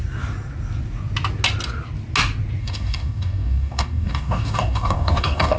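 Irregular light clicks and taps of a hand tool and metal fittings as screws are fitted on a sewing-machine motor mount, with one sharper clack about two seconds in and a run of small clicks near the end.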